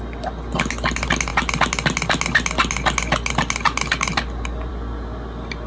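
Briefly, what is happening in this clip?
Fork whipping dalgona coffee mixture in a ceramic mug.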